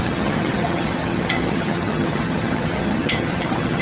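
Two light clinks of kitchenware, the second louder, over a steady low hum in the room.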